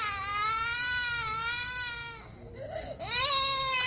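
A three-year-old girl crying: one long, drawn-out cry that breaks off about two and a half seconds in, then, after a brief pause, a new cry starting just after three seconds.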